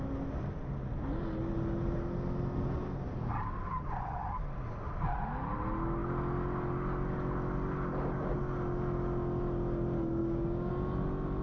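Toyota 1UZ V8 in a Lexus IS200 drift car running hard on track, with tyres squealing as it slides. The revs drop about two and a half seconds in, climb back about two seconds later and then hold high and steady.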